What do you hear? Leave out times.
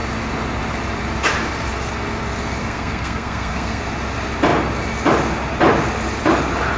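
Construction site noise: a steady low machinery hum under sharp knocks.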